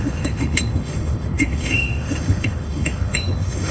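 Small metal parts clinking against a minibike's steel wheel rim and hub: a string of light taps, one ringing on briefly about two seconds in, over a steady low rumble.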